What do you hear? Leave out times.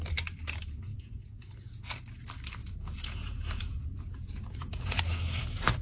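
Hands and small tools working on a tablet during a screen repair: scattered small clicks and taps of plastic and metal parts, with longer stretches of scraping or rubbing.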